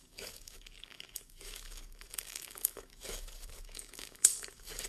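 Inflated slime with crunchy bits mixed in, squished and stretched by hand: a run of wet crackles, pops and crunches, with one sharp pop about four and a half seconds in.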